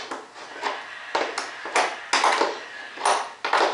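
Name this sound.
hand sanding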